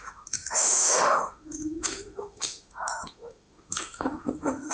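Soft chewing and small mouth clicks of a person eating a mouthful of cheesy Maggi noodles, with a short breathy sound about a second in.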